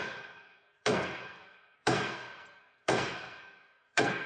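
Five heavy hammer blows about a second apart on a seized one-piece cast-iron brake rotor of a 2011 Cadillac CTS-V Wagon, stuck on the wheel hub. Each blow is a loud metallic clang, and the rotor rings and fades before the next strike.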